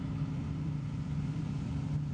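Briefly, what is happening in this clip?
New Holland CX8070 combine harvester running steadily while cutting winter barley: a constant deep engine drone from the working machine.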